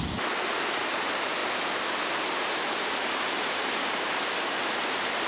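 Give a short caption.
Steady roar of a waterfall in flood, high water from heavy rain pouring over the falls.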